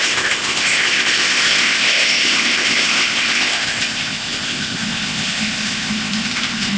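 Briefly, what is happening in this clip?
Plarail TS-03 Henry toy train's small battery motor whirring as it runs, its wheels rattling over plastic track sections.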